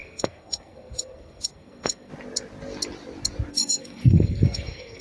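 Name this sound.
ticking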